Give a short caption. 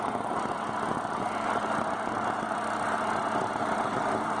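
Preheating burner of an SKV aluminothermic rail weld firing into the mould with a loud, steady rushing noise.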